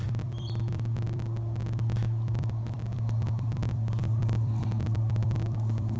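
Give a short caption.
Steady low machine hum with scattered faint crackling clicks.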